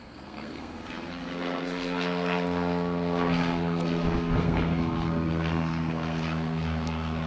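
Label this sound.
engine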